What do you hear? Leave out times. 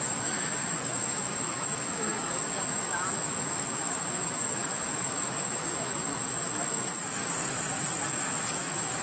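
Insects keeping up one steady high-pitched drone over a faint background hiss.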